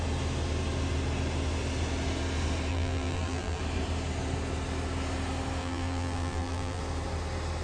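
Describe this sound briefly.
Heavy diesel farm machinery running with a steady low drone: a tractor powering a grain cart's unloading auger into a grain trailer, and a combine harvesting wheat.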